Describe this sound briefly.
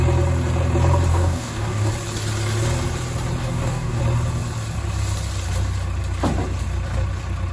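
Diesel engine of a JCB 3DX backhoe loader running, its note shifting several times as the loader drives up and raises its front bucket, with a Mahindra Arjun 555 tractor's diesel engine running alongside.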